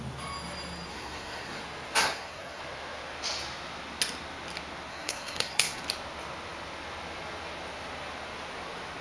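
Steady low hum inside a ThyssenKrupp traction freight elevator car, with a handful of sharp clicks as its floor buttons are pressed, a cluster of them about five and a half seconds in.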